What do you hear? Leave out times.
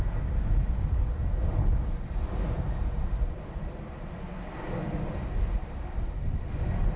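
Boeing 767 jet engines at go-around power as the airliner climbs away overhead after an aborted landing, a continuous rumble. Gusty wind buffets the microphone, so the level swells and dips.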